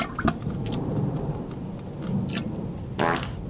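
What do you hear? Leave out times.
Rain-and-thunderstorm recording played by a sound machine: steady rain hiss over a low thunder rumble.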